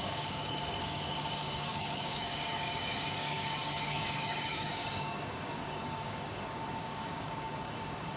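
E6 series shinkansen, coupled to an H5 series set, moving slowly along the platform with a high-pitched wheel squeal. The squeal fades about five seconds in, leaving a steady whine and low hum from the train.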